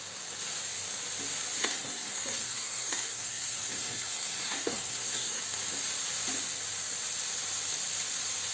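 Beef and Vietnamese celery stir-frying with garlic in a nonstick frying pan: a steady sizzle while a spatula tosses and scrapes the food, with a few light clicks against the pan.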